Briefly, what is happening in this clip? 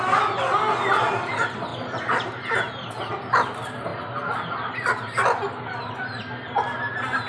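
A flock of young Aseel chickens clucking and calling continuously, with crowing among the calls.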